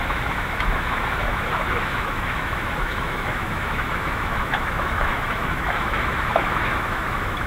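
Water splashing and sloshing around the feet of several people wading through a shallow creek, over the creek's steady rush, with a few faint small clicks.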